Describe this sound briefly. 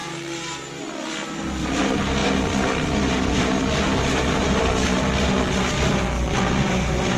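SAB Goblin 630 electric RC helicopter flying freestyle aerobatics with its main rotor at about 2,000 RPM.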